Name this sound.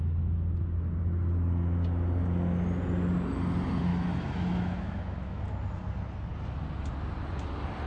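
traffic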